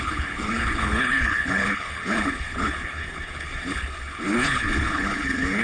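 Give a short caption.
Kawasaki KX100 two-stroke dirt bike engine ridden hard, its pitch climbing and dropping over and over as the throttle opens and shuts.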